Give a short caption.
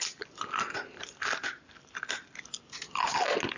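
Dry chunks of edible clay being bitten and chewed: a dense run of brittle crunches throughout.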